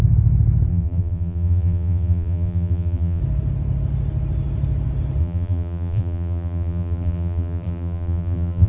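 Vehicle engine idling: a steady low rumble.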